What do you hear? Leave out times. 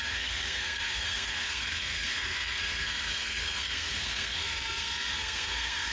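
Electric dog-grooming clippers running steadily, a constant motor hum as they cut through the dog's coat.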